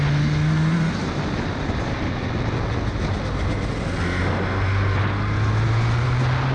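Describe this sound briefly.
Hirth two-stroke kart engine pulling away from a standstill and accelerating hard.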